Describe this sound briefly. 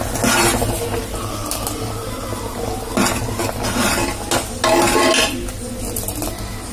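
Metal spoon stirring simmering milk payasam in an aluminium pressure-cooker pot, scraping and clinking against the pot's sides and bottom at irregular intervals while the payasam is reduced and thickened.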